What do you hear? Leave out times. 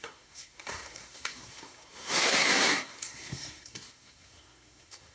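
Handling of an IWI Tavor rifle as it is carried and laid on a table: light clicks and knocks.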